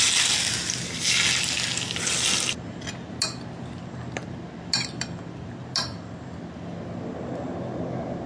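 Smoking-hot oil poured over seasoned potato dumplings sizzles loudly for about three seconds as a tempering, then stops suddenly. After that a fork clinks against the plate about six times as the dumplings are tossed in the oil.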